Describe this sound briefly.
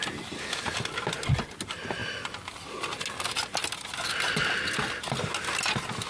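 Hard plastic parts of a DX Grandbird transforming robot toy being handled and fitted together, giving irregular small clicks and knocks.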